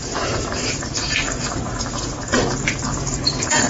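Worcestershire sauce shaken from its bottle, a few drops falling into a pan of ground beef and vegetables: faint drips over near silence, the loudest near the end.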